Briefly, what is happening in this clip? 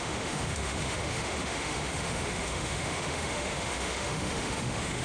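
Steady rain falling: a dense, even hiss.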